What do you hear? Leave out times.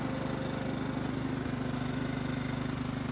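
Craftsman riding lawn mower engine running steadily at an even speed.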